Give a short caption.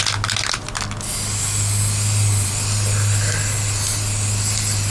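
Aerosol spray paint can spraying black paint through a paper stencil: a steady hiss that stops briefly a few times.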